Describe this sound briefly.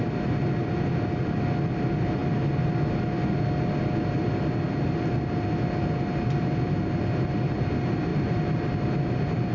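Cabin noise of a Boeing 787-9 airliner with GEnx-1B engines in the climb after takeoff: a steady, even rush of engine and airflow noise with a constant mid-pitched hum and a faint high whine.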